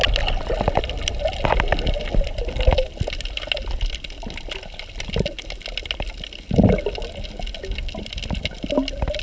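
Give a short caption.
Muffled underwater sound from a camera carried by a swimmer: water swishing and swelling irregularly.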